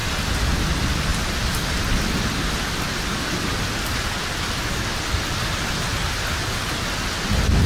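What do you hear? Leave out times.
Heavy thunderstorm: steady rain with rolls of thunder.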